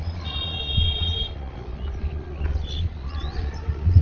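Birds chirping faintly over a low, uneven rumble. About half a second in, a held whistling note lasts about a second.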